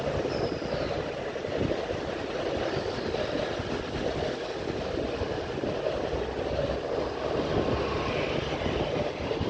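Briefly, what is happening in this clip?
Steady rumbling rush of wind and road noise while riding a bike.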